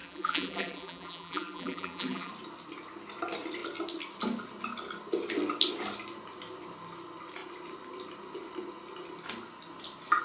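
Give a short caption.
A thin stream of water running from a bidet tap into the ceramic bowl, a steady trickle broken by many irregular small splashes and clicks as a cat paws at the stream and laps from it.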